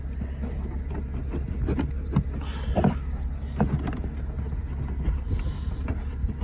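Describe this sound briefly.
Carpeted plastic trunk trim cover being pried and pulled free: irregular scraping and knocking.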